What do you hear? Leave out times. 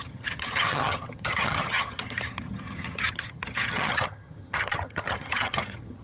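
Irregular rustling, scraping and knocking of a phone being handled, with its microphone rubbed and bumped, plus several sharp knocks.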